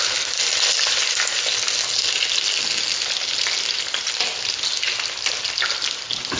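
Breaded cutlets frying in oil in a small aluminium frying pan: a steady sizzle with many small crackling pops. A brief louder noise comes near the end.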